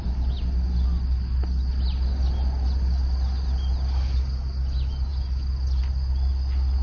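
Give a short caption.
Rural outdoor ambience: a steady high insect drone with scattered short bird chirps, over a continuous uneven low rumble.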